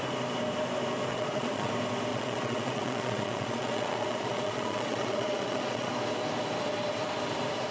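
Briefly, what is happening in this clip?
REMA DMGA 35 double-blade edging saw running with no board in it.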